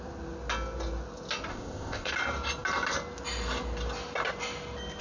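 Metal cooking pot and metal grill rack clanking and scraping as the pot is handled over a charcoal stove: a series of sharp knocks and clatters, densest around the middle.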